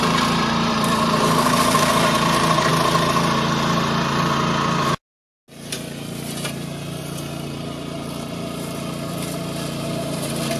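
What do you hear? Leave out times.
MC328 walk-behind two-wheel tractor with a BladeRunner 60 front mower running steadily under load while it cuts through dense weeds and vines.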